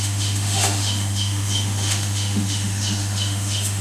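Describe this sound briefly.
Electric stand fan running with a steady low motor hum.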